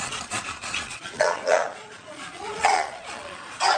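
A dog barking several times in short, loud barks, with a brief whine between them.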